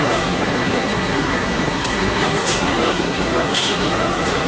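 Car assembly line factory floor: a steady din of machinery with a few short sharp metallic clicks, the clearest a little under four seconds in.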